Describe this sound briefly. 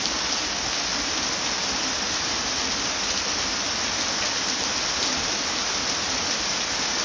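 Steady rain falling on foliage: an even hiss with countless small drops ticking through it.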